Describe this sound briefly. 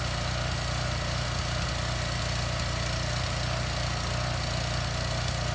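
Diesel engine of a container-delivery truck with a hydraulic lifting frame, running steadily.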